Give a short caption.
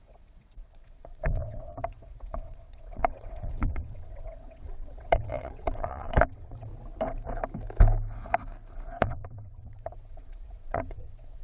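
Underwater sound of a breath-hold spearfishing dive, heard through a camera's waterproof housing.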